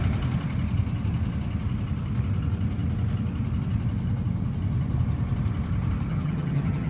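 Vehicle engine idling, a steady low rumble with no change in pitch or level.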